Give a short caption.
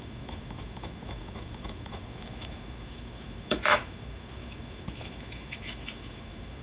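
Fine tweezers handling a thin jumper wire against a metal plate.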